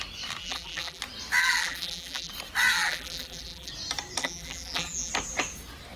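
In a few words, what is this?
bird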